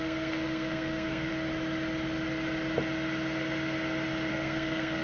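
Longer Ray5 10 W diode laser engraver running during a cutting pass: a steady hum with a few held tones. One small click comes about two and a half seconds in.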